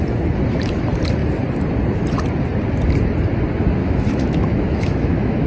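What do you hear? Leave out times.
Wind buffeting the microphone over the steady rush of ocean surf, with a few faint ticks.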